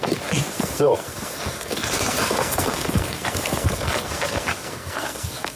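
A donkey's hooves and a man's feet shuffle on dry, stony ground while the donkey's hind leg is being handled, with many small scuffs and one sharp click near the end.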